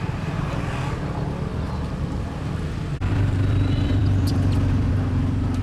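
Steady low engine rumble, jumping louder and more even after an abrupt cut about two and a half seconds in.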